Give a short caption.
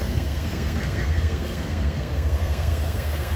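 Double-stack intermodal freight train's well cars rolling past: a steady low rumble of steel wheels on rail.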